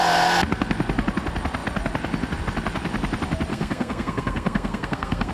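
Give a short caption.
Leon Cupra 280's turbocharged four-cylinder engine and tyres at racing speed, with wavering tyre squeal through a corner.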